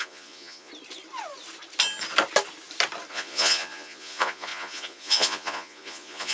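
Metal dishes and pots clinking and clanking as they are handled, with a sharp ringing clank about every one and a half seconds among lighter clicks.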